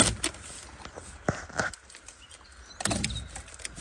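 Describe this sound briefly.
Handling noise while a lure is worked free of a small Murray cod held in lip grips in an aluminium dinghy: a few scattered knocks and scrapes.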